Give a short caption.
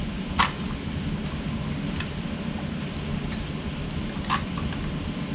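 Light plastic clicks and taps as the folded arms of a DJI Mini 2 drone are swung open by hand, about half a dozen.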